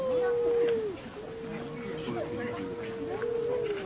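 Two cats in a standoff, yowling: long, drawn-out, wavering calls. The first fades out about a second in, and the next is held fairly steady almost to the end. It is a rival's warning yowl before a fight, which the uploader takes to be over a female.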